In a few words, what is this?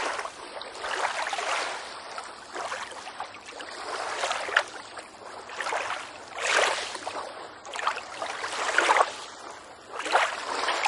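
water waves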